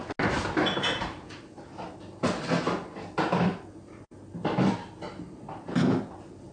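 Knocks and clunks of a fridge door and containers being handled, about one a second.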